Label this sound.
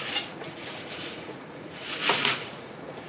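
water tap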